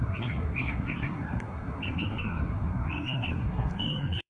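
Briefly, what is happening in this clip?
A small songbird chirping in quick runs of short, high notes over a steady low rumble of city traffic.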